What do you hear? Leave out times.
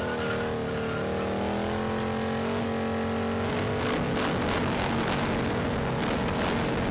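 Harley-Davidson V-twin motorcycle engine with a Jekill & Hyde valve exhaust, revving as the bike rides up.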